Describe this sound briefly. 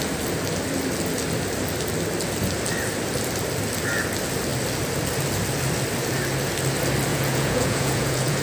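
Steady heavy rain falling on wet stone paving tiles, a continuous even hiss of drops.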